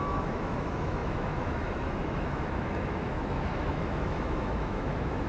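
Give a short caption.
Jet engines of an Emirates Airbus A380-861 (four Engine Alliance GP7200 turbofans) running on the runway.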